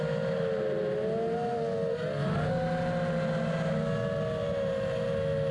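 FPV racing quadcopter's brushless motors and propellers giving a steady, multi-toned whine while cruising at partial throttle. The motors' tones drift slightly in pitch and cross each other about one and a half seconds in, as the throttle is eased.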